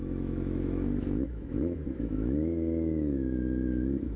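Kawasaki Z900's inline-four motorcycle engine idling, then revved up about halfway through, held for a second or so and let fall back toward idle.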